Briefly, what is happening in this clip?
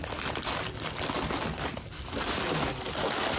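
Parcel packaging being unwrapped by hand.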